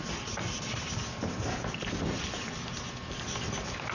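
Pens scratching on paper as several people write at once, with scattered faint taps of pens on the desk.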